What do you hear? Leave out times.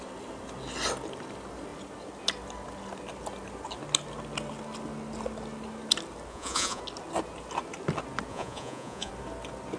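Close-up mouth sounds of eating: chewing.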